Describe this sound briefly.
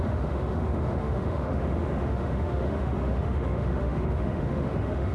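Steady, mostly low-pitched engine and road noise heard from inside the cab of a vehicle cruising at highway speed.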